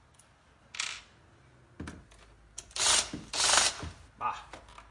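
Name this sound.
cordless drill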